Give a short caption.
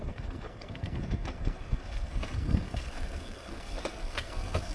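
A railbike's flanged steel wheels rolling along railroad track: a steady low rumble with irregular clicks and clacks from the rails.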